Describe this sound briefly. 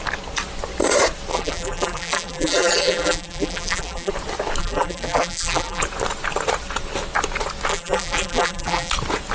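Close-miked chewing of rice cake and dumpling soup: a steady run of wet mouth clicks and smacks.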